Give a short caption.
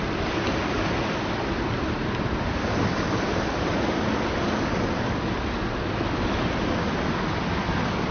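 Rushing mountain stream running over rocks: a steady wash of whitewater.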